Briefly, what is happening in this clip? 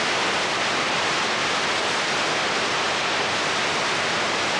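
Victoria Falls.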